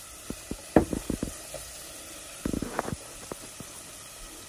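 Marinated meat browning in hot oil in a stainless steel pot: a steady sizzle with scattered sharp crackles, bunched about a second in and again about three seconds in.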